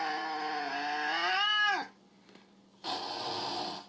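A cat's long, drawn-out complaining yowl that rises in pitch at its end and breaks off about two seconds in, from a cat its owner says is still mad at her. After a short silence comes about a second of breathy, hiss-like noise.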